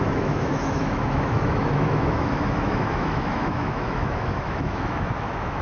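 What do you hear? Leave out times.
Jet engines of a Boeing 757 freighter at takeoff power during its takeoff roll: a loud, steady roar.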